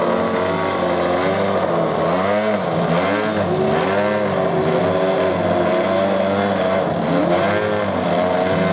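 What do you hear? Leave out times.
Engine and propeller of a giant-scale radio-controlled aerobatic airplane, its throttle rising and falling over and over as it hangs nose-up in a low hover.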